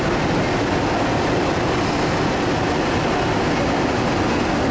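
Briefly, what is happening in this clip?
Metro-North electric commuter train departing a station.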